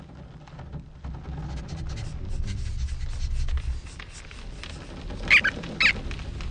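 A low, steady rumble with faint scattered ticks, and two short squeaks close together about five and a half seconds in.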